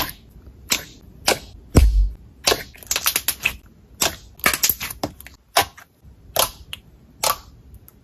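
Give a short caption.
Slime being poked and squeezed by hand.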